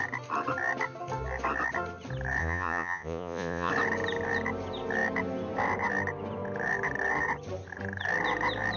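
Frogs croaking, a dense run of repeated calls with a couple of short breaks.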